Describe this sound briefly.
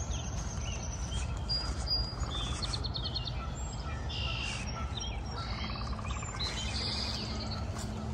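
Small birds chirping, with many short high calls and a few quick trills scattered throughout, over a low steady rumble.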